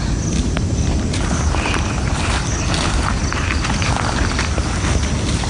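Rustling in grass and scattered light knocks and clicks as a pair of oxen are fitted with a wooden yoke, with footsteps in the grass; the handling sounds pick up about a second in. A steady high chirring of insects runs behind.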